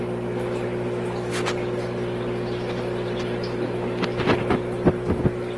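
Steady hum of a home aquarium's filter or pump, with a faint watery hiss. A few short knocks or clicks come over it in the second half.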